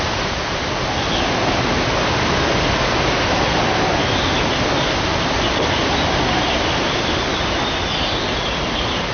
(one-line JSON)
{"title": "Jinhu Township, Kinmen County - Birds singing", "date": "2014-11-03 07:10:00", "description": "Stream flow sound, Birds singing, wind\nZoom H2n MS+XY", "latitude": "24.46", "longitude": "118.30", "altitude": "7", "timezone": "Asia/Taipei"}